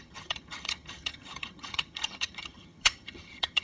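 Stainless steel hip flask's hinged screw cap being turned open by hand: a run of small metal clicks and ticks, the sharpest about three seconds in.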